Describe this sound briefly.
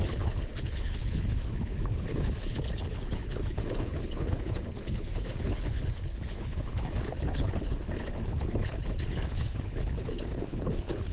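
Mountain bike riding down a rough dirt trail: wind rushing over the microphone, tyres rolling over bumpy ground, and the bike's chain and frame rattling constantly.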